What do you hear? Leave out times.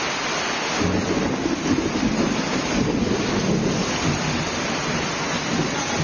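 Heavy rain pouring down onto a road, trees and tin sheeting, a steady dense hiss.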